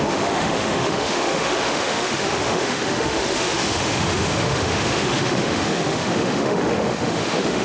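Waves from a choppy sea breaking and washing up a pebble beach, with wind on the microphone. The hiss of the wash is loudest about halfway through.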